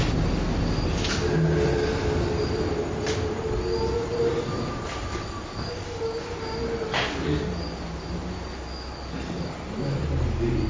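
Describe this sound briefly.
A cricket chirping in a steady high-pitched pulse over quiet room noise, with a few soft clicks.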